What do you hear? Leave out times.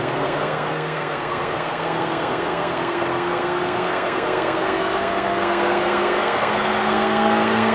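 Suzuki Swift Sport's four-cylinder engine heard from inside the cabin, accelerating with its pitch climbing steadily.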